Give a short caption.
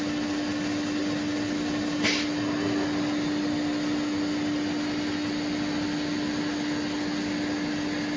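CNC router spindle running steadily at speed, a constant high hum over a steady rushing noise.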